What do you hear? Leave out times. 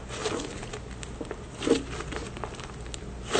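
Hands squeezing and folding an overactivated fluffy slime that is too rubbery to stretch, giving irregular soft crackles and sticky pops.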